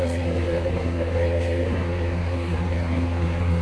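Steady machine drone: a low hum with a constant higher whine over it, unchanging in pitch.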